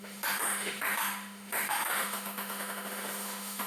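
Table tennis rally: a ping-pong ball clicking sharply off paddles and the table, about six quick hits in the first two seconds, then one more near the end.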